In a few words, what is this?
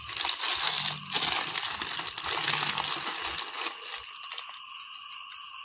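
plastic bag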